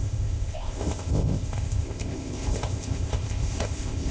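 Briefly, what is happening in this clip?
Suzuki Grand Vitara's engine running steadily in four-wheel-drive low range, heard from inside the cabin, with a few thumps and scattered clicks and rattles as the car rolls over rough muddy ground.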